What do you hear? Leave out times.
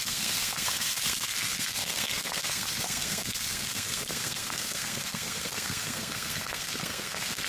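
Breaded steak deep-frying in hot oil in a cast-iron pot, just laid into the oil: steady sizzling with many small pops.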